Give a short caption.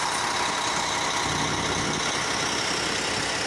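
Hook-lift roll-off garbage truck running steadily as its hydraulic arm handles a steel dumpster, its diesel engine the main sound.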